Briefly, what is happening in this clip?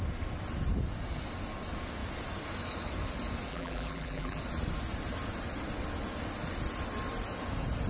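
Shinkansen bullet train rolling slowly into a station and braking to a stop, a steady low rumble.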